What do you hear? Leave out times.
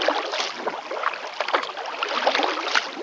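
Kayak paddle strokes in calm water.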